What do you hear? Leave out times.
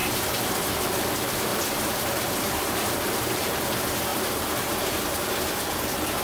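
Steady heavy rain falling on corrugated roofing: an even hiss dense with small, sharp drop taps.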